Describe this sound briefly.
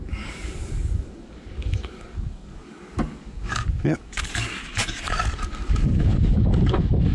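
Motorhome bonnet being shut: a few knocks and clunks.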